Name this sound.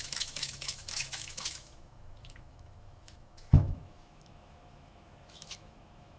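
spray bottle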